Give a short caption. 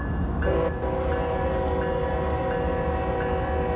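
Diesel locomotive horn chord.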